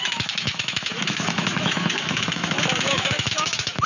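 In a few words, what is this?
gunfire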